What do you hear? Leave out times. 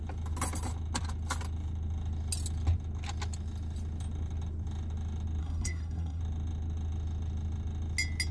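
Clinks, rattles and knocks of containers and small kitchen items being picked up and moved about on a shelf, scattered irregularly, over a steady low hum.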